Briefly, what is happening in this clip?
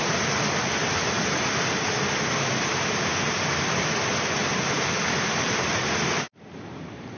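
Muddy floodwater pouring down a rocky hillside channel in a loud, steady rush, swollen by heavy rain.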